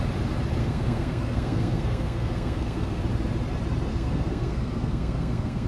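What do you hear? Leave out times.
Helicopter cabin noise in flight: a steady rumble of rotor and engine heard from inside the cockpit.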